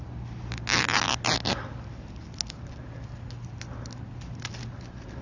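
Gorilla Tape being torn lengthwise into thin strips by hand: a ripping sound in two quick pulls about half a second in, then faint crinkles and ticks as the strips are handled.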